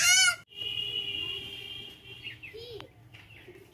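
A goat bleats once, short and loud, at the very start, with a wavering, arching pitch. A steady high tone follows for about a second and a half, with a fainter call and a click near the three-second mark.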